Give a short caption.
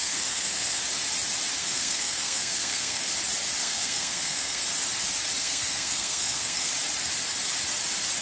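Waterfall on a man-made canal drop, water pouring in a steady, unbroken rush whose hiss is strongest in the high range.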